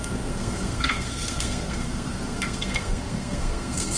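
Mustard seeds heating in a teaspoon of oil in a ceramic-coated frying pan, sizzling faintly with a few scattered small crackles. The seeds have not yet begun to splutter; this is the early stage of a tempering (tadka).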